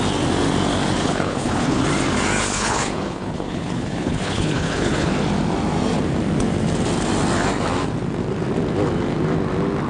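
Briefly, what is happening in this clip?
Several enduro dirt bike engines revving together in a loud, steady buzz, the pitch rising and falling as they are throttled.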